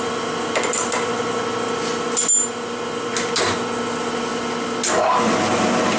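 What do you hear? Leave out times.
Milling machine spindle running with a drill bit cutting a clearance hole in a metal plate.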